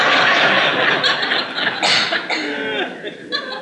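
A congregation laughing, loudest at first and dying away over about three seconds.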